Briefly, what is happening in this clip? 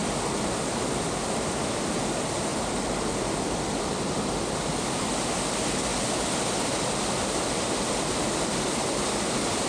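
Small artificial waterfall cascading over rocks into a garden pond.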